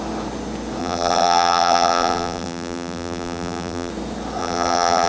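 A woman's audible breathing while holding a yoga balance pose: two slow breaths, the first about half a second in and lasting about a second and a half, the second starting near the end.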